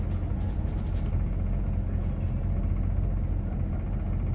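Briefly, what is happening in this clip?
Coach bus engine running with a steady low drone, heard from inside the cabin.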